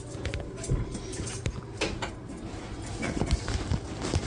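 A few light, irregular knocks and clinks as a stack of plates is handled.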